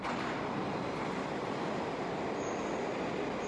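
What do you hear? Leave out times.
An 81-760/761 metro train runs into the station alongside the platform with a loud rumble of wheels on rail.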